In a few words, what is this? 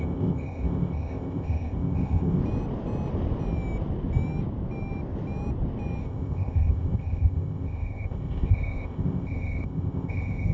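variometer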